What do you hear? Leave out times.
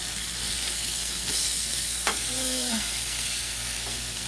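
Tri-tip steaks sizzling in ghee on a Blackstone flat-top griddle, a steady hiss, with a few light clicks of a metal spatula on the griddle plate as the steaks are worked.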